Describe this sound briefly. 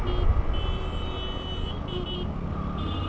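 Motorcycle engine pulling through the gears in traffic.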